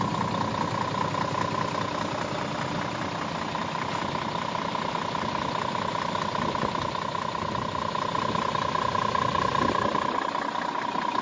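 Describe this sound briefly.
Scania R450 tractor unit's diesel engine idling steadily.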